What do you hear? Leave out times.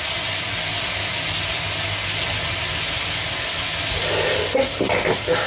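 Diced marinated chicken sizzling in a non-stick frying pan over medium-high heat, a steady hiss.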